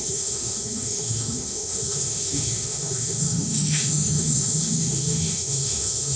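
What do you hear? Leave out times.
Water spraying from a garden hose onto a wall and a tiled floor: a steady hissing spray with splashing.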